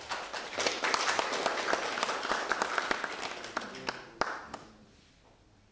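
A group of people applauding, the clapping starting within the first second and fading away about five seconds in.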